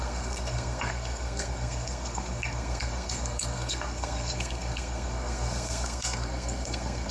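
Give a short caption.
Small long-haired dog eating boneless chicken from a stainless steel bowl: irregular wet chewing and smacking clicks.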